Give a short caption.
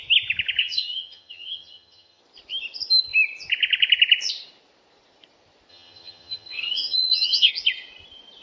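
Birds singing: short phrases of chirps and trills, repeated with brief pauses between them, over a faint steady hiss.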